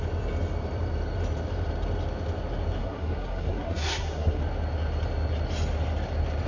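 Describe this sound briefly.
Diesel locomotives running with a deep, steady engine rumble as they move slowly.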